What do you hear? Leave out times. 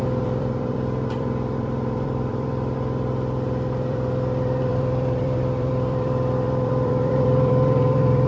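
Front-loading washing machine spinning at maximum speed: a steady motor hum and whine over the drum's rumble.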